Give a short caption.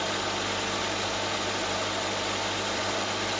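Honda F22B1 2.2-litre four-cylinder VTEC engine running on its first start after a head gasket replacement.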